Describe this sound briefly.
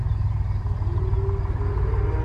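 Several short honking calls of waterfowl over a heavy, steady low rumble.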